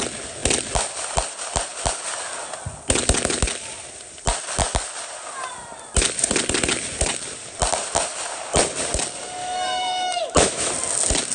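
Consumer aerial fireworks going off: an irregular run of sharp bangs and pops, several a second in clusters, with short lulls between volleys.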